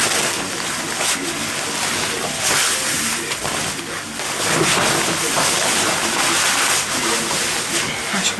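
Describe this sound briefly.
A jacket's fabric rustling and swishing in irregular bouts as it is pulled on and adjusted, with faint voices in the background.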